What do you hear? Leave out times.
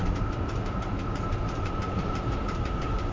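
Bus cab interior while driving: the engine runs with a steady low drone and road rumble, and a thin steady whine sounds throughout.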